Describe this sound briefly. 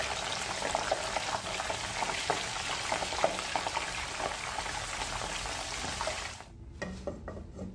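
Shredded potato and sweet potato deep-frying in a pan of hot oil.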